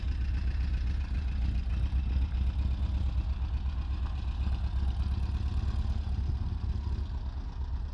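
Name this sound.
car engine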